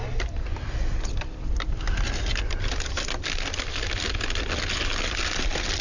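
Thin plastic grocery bags rustling and crinkling as they are handled, with scattered clicks and knocks. The crinkling grows louder in the second half, over a low rumble.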